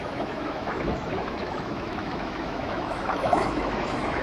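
Steady rush of river water flowing.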